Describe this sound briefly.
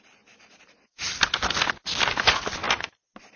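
Pencil scratching on paper.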